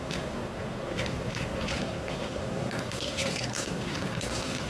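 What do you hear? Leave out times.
Soft slime being kneaded and squished by hand, giving faint, irregular crackles and small pops.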